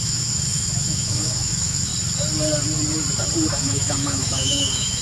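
Forest insects, crickets or cicadas, keeping up a steady high-pitched chorus, with a rapid pulsing chirp underneath.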